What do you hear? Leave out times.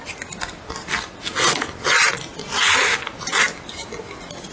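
A shoelace being pulled through the punched holes of a laminated paper lacing board, with the stiff plastic-coated sheet rustling as it is handled.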